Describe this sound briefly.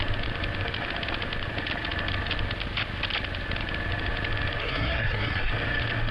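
Single-cylinder four-stroke engine of a 1970s Honda XL trail bike running steadily while riding a rough dirt trail, with frequent knocks and rattles over the bumps.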